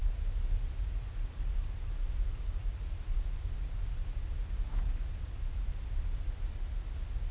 Marloes and St. Brides, UK - european storm petrel ...
Skokholm Island Bird Observatory ... storm petrel calls and purrings ... lots of space between the calls ... open lavalier mics clipped to sandwich box on bag ... calm evening ...